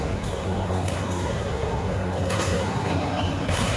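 Badminton rally: two sharp racket hits on the shuttlecock about a second apart in the second half, with sneakers squeaking on the court floor. A steady low hum runs underneath.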